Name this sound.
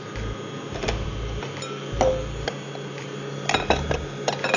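stand mixer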